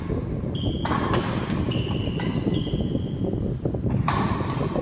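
Doubles badminton rally: rackets hitting the shuttlecock about a second in and again just after four seconds, with court shoes squeaking on the wooden floor between them, echoing in a large hall.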